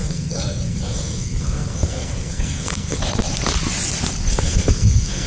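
Footsteps and rustling through grass on a dirt hiking trail, with scattered short knocks. A steady high insect drone runs underneath.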